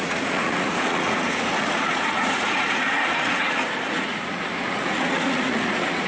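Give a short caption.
Marion Model 21 electric shovel digging: its electric motors and gearing run with a steady whine and mechanical clatter.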